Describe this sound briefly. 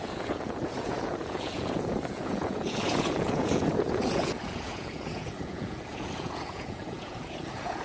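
Wind buffeting the microphone over water lapping at the river shore, a steady rushing noise.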